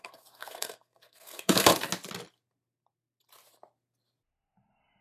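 Plastic packaging crinkling and crackling as it is handled, in short crackles with one loud crunch about one and a half seconds in.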